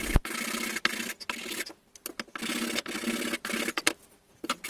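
Sandpaper rubbed by hand over a small strip of wooden trim, in short, irregular scratchy strokes with brief pauses.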